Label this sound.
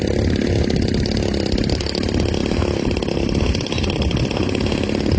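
model airplane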